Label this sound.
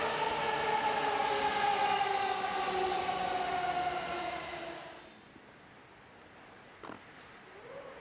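train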